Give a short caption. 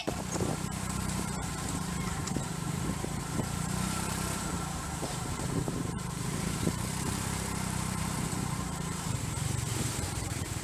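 Motorcycle engine of a tuk-tuk running during a ride, rising and falling in pitch several times as it speeds up and slows down.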